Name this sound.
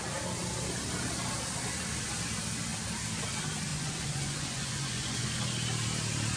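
engine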